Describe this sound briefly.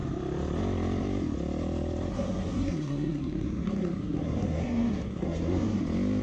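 Enduro dirt bike engine running under load as it is ridden, the revs rising and falling again and again with the throttle and gear changes.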